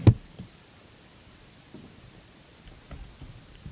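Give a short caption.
Handling noise as a small screwdriver works a screw out of a plastic laptop screen bezel.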